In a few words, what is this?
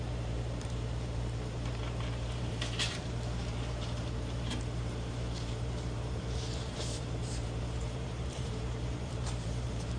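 fan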